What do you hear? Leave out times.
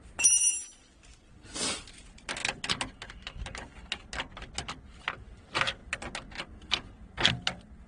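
Metal hand tools clinking, knocking and scraping on a bus battery's negative terminal clamp as the cable is loosened and taken off, so the battery won't drain while the bus stands idle.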